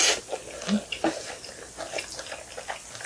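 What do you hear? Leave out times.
Close-miked eating of spicy cold naengmyeon noodles: soft chewing and mouth clicks throughout.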